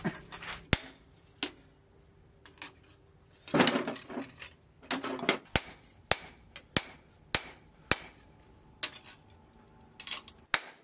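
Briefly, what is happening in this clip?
Hammer blows on a steel knife blade resting on a round steel anvil.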